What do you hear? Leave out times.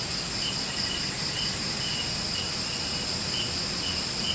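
Crickets and other night insects chirping.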